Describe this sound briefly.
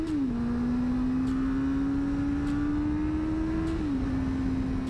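Suzuki GSX-R 600 K4's inline-four engine pulling through the gears.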